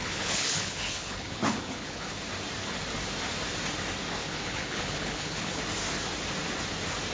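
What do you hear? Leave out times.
Steady, even hiss-like din of factory machinery, from a vibratory bowl feeder shaking small black plastic LEGO minifigure parts round its track.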